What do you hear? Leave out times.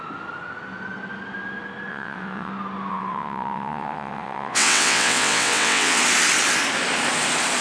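Fire ladder truck's siren on wail: each cycle rises.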